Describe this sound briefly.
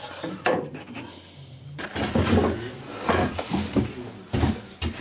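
Irregular clatter and knocks of tools and timber being handled and set down.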